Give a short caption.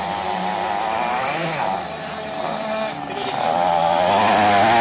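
Racing Solex mopeds' small two-stroke engines buzzing, several at once at differing, wavering pitches.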